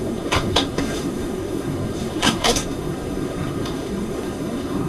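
Short sharp clicks of a computer being worked: a light pair about half a second in and a louder pair about two and a half seconds in, over a faint steady hum.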